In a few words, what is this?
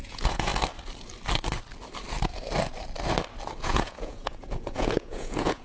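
ice chewing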